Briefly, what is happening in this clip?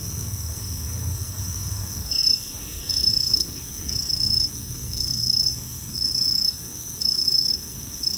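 Insects trilling in a steady high drone.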